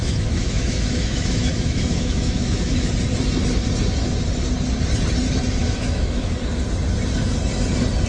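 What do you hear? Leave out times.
Freight cars of a mixed freight train rolling past at a grade crossing, their wheels running on the rails in a loud, steady rumble with no letup.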